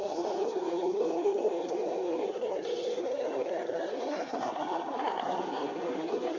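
Electric drive motor and gearbox of a handmade RC miniature truck whirring steadily, with a rattle, as it drives over rough ground.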